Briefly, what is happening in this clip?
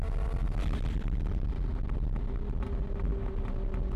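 Twin-turbo Lamborghini Huracán V10, heard from inside the cabin while driving hard.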